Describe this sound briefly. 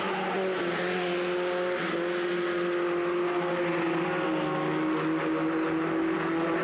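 Formula Ford 1600 single-seater racing cars, each with a Ford Kent 1.6-litre four-cylinder engine, running at racing speed as the field goes by. A continuous engine drone, fairly steady in pitch.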